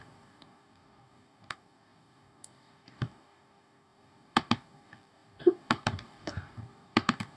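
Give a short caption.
Sharp clicks of a computer mouse button, scattered and often two in quick succession, over a faint steady hum.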